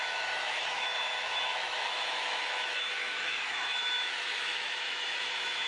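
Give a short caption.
Revlon hot-air dryer brush running steadily on damp hair: the rush of its blown air with a steady motor whine of several pitches.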